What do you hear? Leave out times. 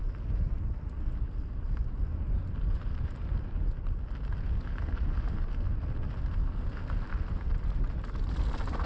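Mountain bike riding downhill on a dirt trail: tyres rolling over the trail surface and the bike rattling over bumps, with wind rumbling on the microphone.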